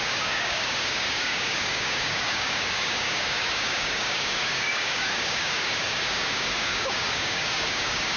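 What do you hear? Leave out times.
Steady loud rush of water pumped up the FlowRider wave simulator's surface.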